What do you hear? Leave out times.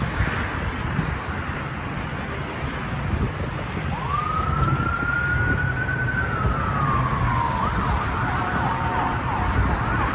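Road traffic driving over a railroad crossing, a steady low rumble of cars.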